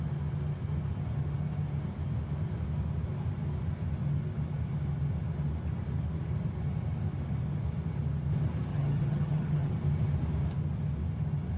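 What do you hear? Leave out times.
Steady low rumble of an Airbus A320 flight deck in the initial climb, the engines held at flex takeoff thrust with airflow noise over it.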